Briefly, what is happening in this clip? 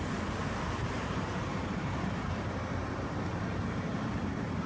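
City street traffic noise, a steady wash of road sound.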